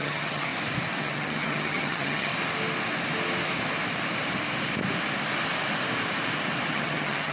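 Steady rushing of wind and churning water as the cruise ship Celebrity Constellation's bow moves past close by, the water stirred up at its bow. A single short knock about five seconds in.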